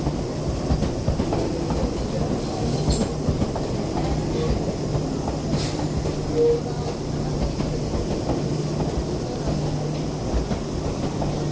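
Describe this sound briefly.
Enoden 2000 series electric train rolling slowly past at close range over the station pointwork, with a steady low hum and rumble. A few sharp clicks sound as the wheels cross the rail joints and points.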